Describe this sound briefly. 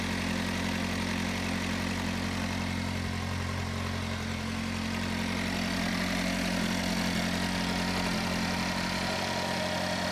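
A short chime.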